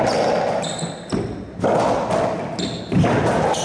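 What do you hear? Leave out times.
A racquetball rally: the ball cracks off racquets and the court walls in sharp, repeated impacts, each echoing around the enclosed court.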